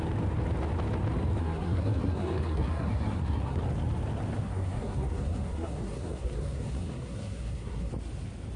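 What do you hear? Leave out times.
Wind rumbling steadily on the microphone of a small boat under way.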